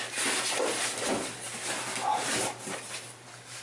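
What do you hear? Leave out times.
Crumpled packing paper rustling and crackling as hands dig through a cardboard shipping box, with irregular scrapes and clicks of cardboard being handled.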